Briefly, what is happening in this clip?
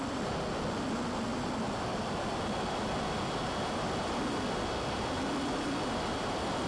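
Onboard-camera audio from a Skyfun RC foam plane in flight.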